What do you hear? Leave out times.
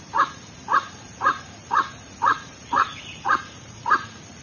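White-breasted waterhen (ruak-ruak) lure call.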